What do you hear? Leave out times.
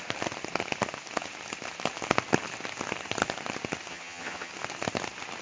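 Steady rain falling, with many separate drops tapping irregularly over the hiss.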